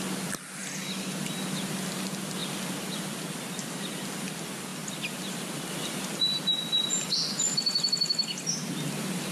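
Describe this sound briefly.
Small songbirds chirping and calling in short bursts and brief trills, over a steady low outdoor rumble.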